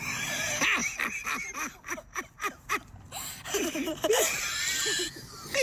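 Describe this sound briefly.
A young girl laughing hard in repeated bursts of rising-and-falling squeals and quick breathy pulses as alpacas nuzzle at her face.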